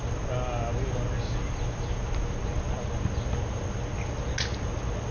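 A volleyball being struck once, a single sharp slap near the end, over a faint steady low rumble of outdoor background. A short wavering call sounds about half a second in.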